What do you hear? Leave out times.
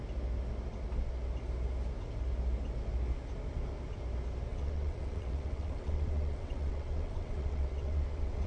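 Steady low rumble of road and engine noise inside a car driving along city streets.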